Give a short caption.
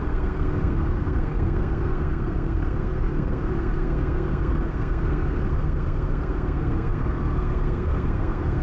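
AJP PR7's single-cylinder engine running steadily as the motorcycle is ridden at speed on hard-packed dirt, with wind noise over it.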